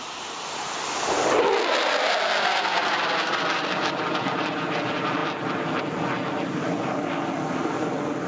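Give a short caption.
Twin-engine F-18 jet passing overhead.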